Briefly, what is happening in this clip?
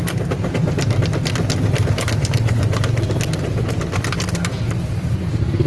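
Steady traffic and idling-engine noise from a busy street, with plastic crinkling close by as cut fruit is packed into a plastic bag by a gloved hand.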